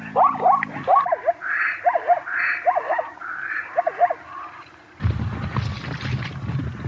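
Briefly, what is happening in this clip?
Plains zebra barking.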